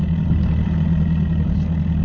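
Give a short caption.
Mercury outboard motor running steadily at trolling speed, a constant low drone with a faint high whine over it.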